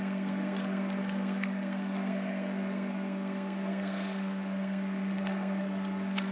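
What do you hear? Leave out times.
A steady low electrical hum with fainter overtones, unchanging throughout, with a few faint scattered clicks over it.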